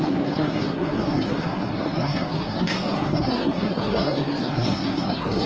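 Small birds chirping steadily: short, high chirps that slide downward, several a second. A single sharp click is heard about two and a half seconds in.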